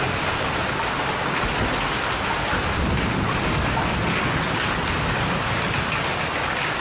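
Steady rain falling on surfaces, with scattered sharp drop ticks and a low thunder rumble that swells about two and a half seconds in.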